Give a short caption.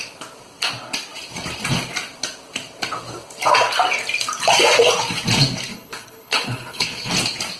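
Water running and splashing at a bathroom sink as shaving lather is rinsed off the face after a wet shave.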